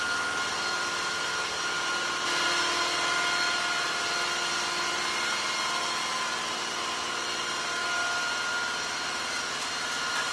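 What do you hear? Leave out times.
MHU-83 munitions lift truck engine running steadily.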